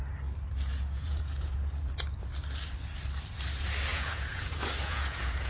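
Grass and leafy plants rustling as someone pushes through dense vegetation, the rustle growing louder in the second half, over a steady low rumble, with one short click a little after one and a half seconds in.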